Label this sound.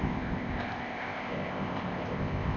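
stream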